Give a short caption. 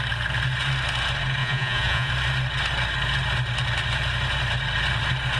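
Small single-cylinder race car engine heard from on board, running at a steady drone with no big revs or cuts.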